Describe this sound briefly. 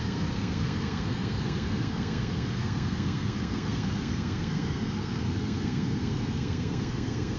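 Water pouring over the Wawa Dam spillway: a steady, loud, deep rush of falling and churning water.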